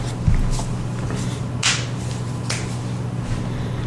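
A steady low hum of room tone with a few short, sharp clicks. The sharpest click comes about two seconds in and a smaller one follows shortly after.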